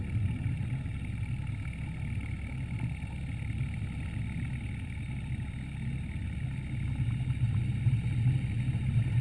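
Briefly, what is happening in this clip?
Underwater scooter running steadily.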